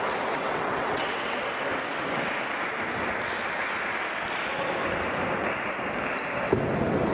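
Table tennis balls clicking off bats and tables, rallies going on at several tables at once, over the steady noise of a busy sports hall.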